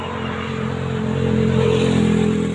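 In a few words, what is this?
vehicle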